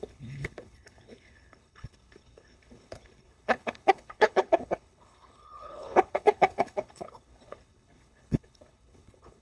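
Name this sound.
chicken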